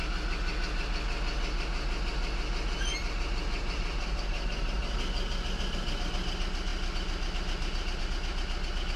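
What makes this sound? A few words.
bulldozer engine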